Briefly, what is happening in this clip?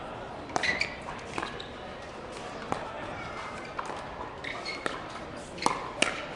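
Pickleball paddles hitting a plastic pickleball in a rally: a series of sharp pops at irregular intervals, some close together.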